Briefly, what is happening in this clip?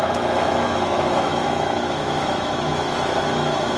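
Drill press running steadily with a small twist bit boring a pilot hole through steel flat bar, a steady motor hum with the cutting noise over it.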